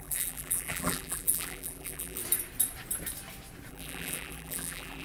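Small dogs play-wrestling, with dog play vocalisations and scuffling as they tussle, in irregular short bursts.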